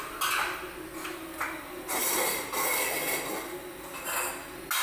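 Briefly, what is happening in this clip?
Kitchen utensils and a cooking pot knocking and clinking several times.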